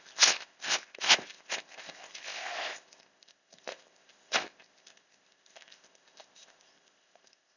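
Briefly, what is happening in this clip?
Clear plastic polybag crinkling as it is torn open.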